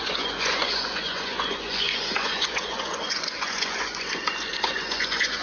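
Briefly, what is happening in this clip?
A dog eating cooked rice from a bowl: close chewing and mouth smacking, a dense run of small clicks.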